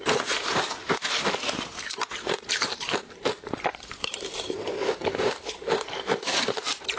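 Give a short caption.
Powdery frozen ice dusted with matcha being eaten: dense, rapid crunching and crackling bites and chewing, mixed with a metal spoon scraping and scooping into the ice.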